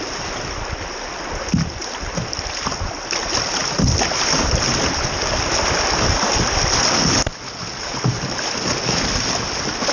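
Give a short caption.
River water rushing and splashing against a kayak's hull as it runs through fast, choppy water, with scattered sharp knocks and splashes.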